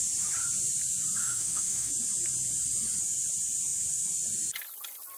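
Spray paint hissing steadily as glossy black paint is sprayed onto the sewing machine's cast-iron parts. It cuts off sharply near the end, leaving a fainter hiss with a thin steady tone.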